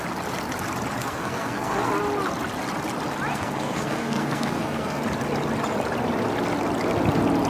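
Spring water running steadily through a stone channel, a continuous rushing trickle.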